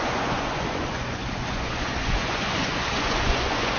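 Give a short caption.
Sea waves washing against shoreline rocks, with wind rumbling on the microphone.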